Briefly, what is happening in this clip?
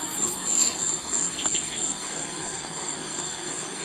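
Night insects calling in the undergrowth: a high, steady trill with a regular pulsing beat over a background hum of other insects.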